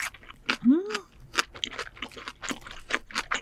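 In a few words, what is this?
chewing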